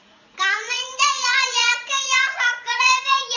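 A young boy singing a short high-pitched phrase. It starts about half a second in and is cut off abruptly just before the end.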